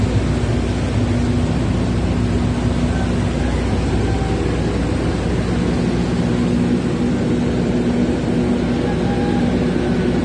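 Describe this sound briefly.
Generator set's engine running steadily at about 1800 rpm, an even constant hum from a set turning out 60 Hz.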